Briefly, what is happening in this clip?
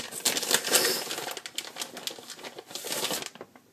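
Plastic bag of shredded mozzarella crinkling as it is shaken and squeezed to sprinkle the cheese out.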